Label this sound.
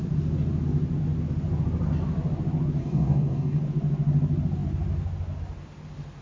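rumble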